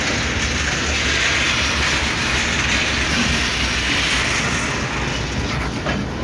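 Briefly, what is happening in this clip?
Bauxite ore gondola wagons of an MRS freight train rolling past on broad-gauge track: a steady noise of steel wheels on the rails.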